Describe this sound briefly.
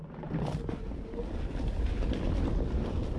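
Wind rushing on the microphone while riding a Onewheel GT over a dirt trail, with the board's hub motor whining faintly in a wavering tone.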